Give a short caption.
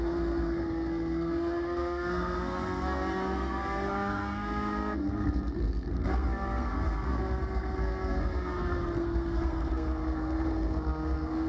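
Race car engine heard loud from inside the cockpit at racing speed, its pitch climbing and falling several times as it accelerates and backs off around the oval, with a few short dips where the throttle is lifted.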